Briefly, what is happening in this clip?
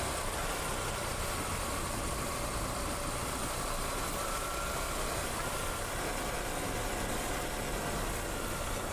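Yamaha XTZ 150's single-cylinder four-stroke engine running while the bike rides along, its faint pitch wandering up and down with the throttle, under heavy wind rumble on the rider's microphone.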